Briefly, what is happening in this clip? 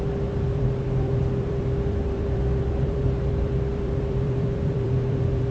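A steady machine hum with one constant mid-pitched tone over a low drone and even hiss, unchanging throughout.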